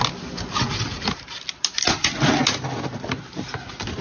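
Plastic clicks and snaps from a Toshiba laptop's case being handled and pried apart, with a few sharp snaps about two seconds in.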